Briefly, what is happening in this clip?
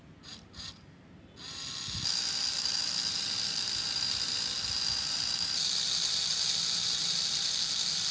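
Small electric motors and gears of a miniature model tractor and belt-driven toy chaff cutter whirring with a gear rattle.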